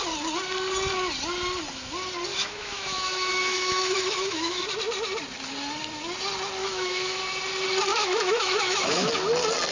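Electric RC speedboat's brushless motor whining at speed, with a steady high pitch that drops briefly several times as the throttle is eased and then climbs back. Near the end the pitch wavers quickly up and down as the boat turns, over the hiss of spray.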